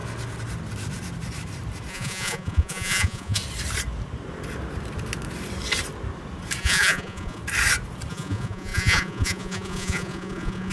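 Hand trowel pressed hard against wet pebble-wash plaster on a wall, making a series of irregular gritty scraping strokes, the loudest about seven seconds in.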